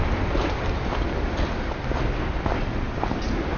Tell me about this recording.
"Round Noon bells on Sunday April 26 in the time of COVID19" Soundwalk, Chapter LVII of Ascolto il tuo cuore, città. I listen to your heart, city, Sunday April 26th 2020. San Salvario district Turin, walking to Corso Vittorio Emanuele II and back, forty seven days after emergency disposition due to the epidemic of COVID19. Start at 11:55 a.m. end at 00:18 p.m. duration of recording 22'30'', The entire path is associated with a synchronized GPS track recorded in the (kmz, kml, gpx) files downloadable here: